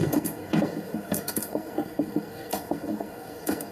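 A blade carving into a raw carrot: irregular crisp clicks and taps, with a few louder knocks.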